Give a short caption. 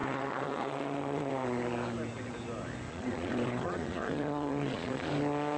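Aerobatic biplane's piston engine and propeller running hard overhead, the pitch sliding down and up as it manoeuvres.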